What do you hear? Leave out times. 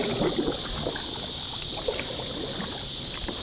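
Kayak being paddled at speed: irregular paddle splashes and knocks against the hull, with bumping and rubbing on the covered microphone, over a steady high hiss.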